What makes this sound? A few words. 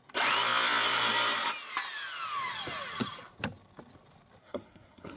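circular saw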